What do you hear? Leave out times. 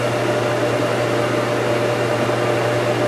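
Steady background hum and hiss with a faint constant high tone, unchanging throughout, like a fan or appliance running in a small room.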